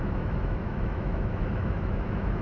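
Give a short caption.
Steady low drone of a semi-truck's engine and tyres at highway speed, heard from inside the cab.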